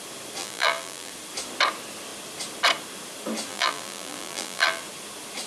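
Clock ticking: one sharp tick about every second, each with a fainter tick just before it.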